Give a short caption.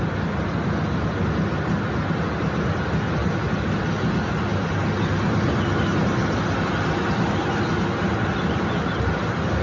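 Steady running noise of a mountain railway train heard from a carriage window: a continuous low rumble with a rushing hiss over it.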